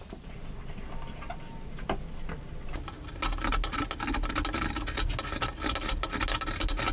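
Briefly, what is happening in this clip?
Hand tools cutting an oak mallet handle: uneven, scraping strokes of a spokeshave shaving the wood.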